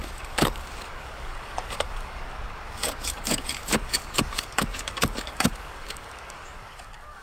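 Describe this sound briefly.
Manual clamshell post-hole digger being jabbed into tilled soil.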